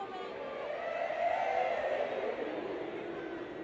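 Large concert audience vocalizing together as a voice warm-up, many voices blended into one wavering, sustained sound that swells about one and a half seconds in and then fades.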